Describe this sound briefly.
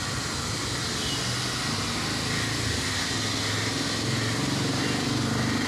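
Street traffic: a motor vehicle engine running close by.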